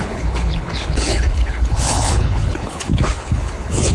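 Eating noises from people eating out of bowls with chopsticks: a few short mouth sounds, the clearest about three seconds in, over a low steady rumble.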